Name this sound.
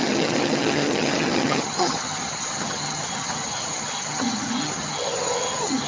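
insects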